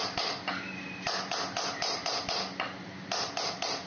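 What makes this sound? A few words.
hammer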